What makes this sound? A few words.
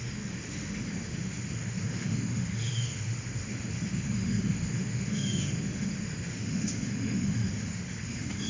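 ambient noise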